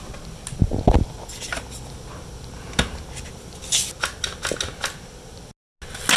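Plastic top cover of a DJI Inspire 2 drone being handled and pressed into place on the body: a few sharp clicks and knocks, the loudest a double knock about a second in, with lighter clicking and a scraping rustle near the end.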